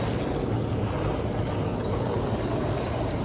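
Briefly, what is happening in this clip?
HO scale model train running along its track.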